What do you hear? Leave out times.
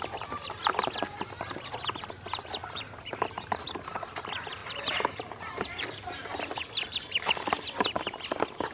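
A group of ducklings peeping and pecking in a plastic basin, their calls mixed with a dense patter of small taps from bills and feet on the plastic.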